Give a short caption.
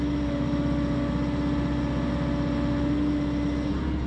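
Excavator's diesel engine running steadily.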